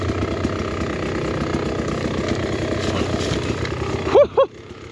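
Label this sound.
dirt bike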